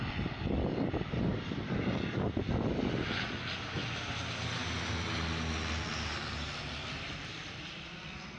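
Twin-engine turboprop airliner flying low overhead, its engine and propeller drone dropping in pitch as it passes, then fading away over the last few seconds.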